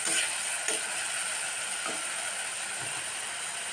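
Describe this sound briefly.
Onion and ginger-garlic-chilli paste sizzling in hot oil in a metal kadai.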